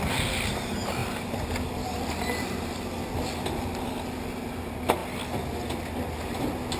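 1/8-scale electric RC off-road buggies running on a dirt track, heard as a steady low rumble and hiss, with one sharp knock about five seconds in.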